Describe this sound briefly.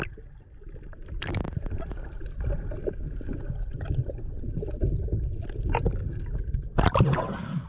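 Muffled underwater rumble and water movement picked up by a submerged camera as a diver moves, with scattered knocks and gurgling bubbles.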